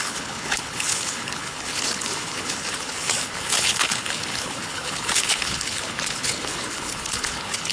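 Scattered sharp clicks and scratchy rustles from a woven bamboo basket holding live freshwater crabs, fish and snails as the catch shifts and the basket is handled, over a steady hiss.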